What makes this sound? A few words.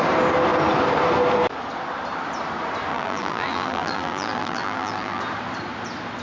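birds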